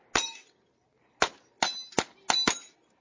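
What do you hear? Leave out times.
Revolver shots fired by two shooters, mixed with the clang of bullets hitting steel targets, which ring on after the hits.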